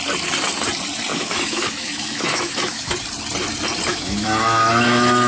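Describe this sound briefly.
A cow mooing.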